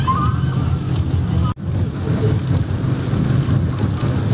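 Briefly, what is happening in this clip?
Speedboat engines heard from inside the passenger cabin.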